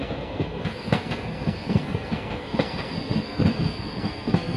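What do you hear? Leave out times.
Passenger train coaches running on the track, heard loud from an open doorway: a steady rumble of wheels on rail with many sharp clicks and clatters over the joints.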